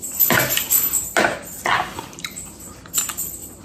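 Eating sounds: a metal fork clicking and scraping in a plastic bowl, with chewing, as a few short, separate clicks about a second apart.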